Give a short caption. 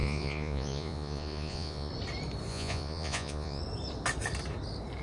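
A bird calling.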